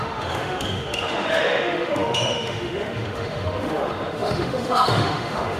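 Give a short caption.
Futsal game in a reverberant sports hall: players calling out to each other.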